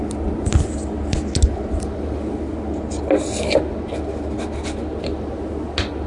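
A paper instant miso soup cup being handled and turned on a paper leaflet: scattered light taps and scrapes, with the loudest two knocks about three and three and a half seconds in.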